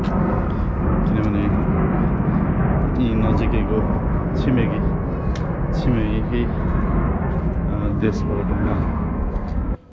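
Wind rushing over the microphone outdoors, with voices talking faintly under it. The rush cuts off suddenly about nine and a half seconds in, and a voice follows.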